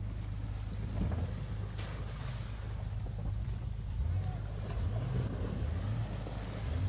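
Jeep Wrangler TJ engine running as the Jeep crawls through mud, its note rising and falling a few times as the throttle is worked. Wind and handling noise on the microphone.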